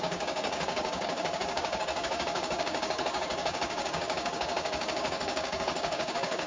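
CNY E960 computerized embroidery machine stitching a design, its needle running with a rapid, even, steady rattle of strokes as the hoop is moved under it.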